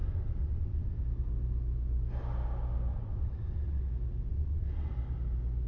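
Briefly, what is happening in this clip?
A man breathing hard while holding a side plank.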